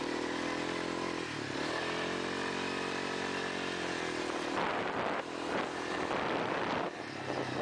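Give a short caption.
ATV (quad) engine running steadily under way.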